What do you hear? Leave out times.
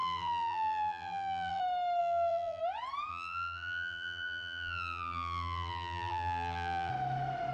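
Emergency vehicle sirens.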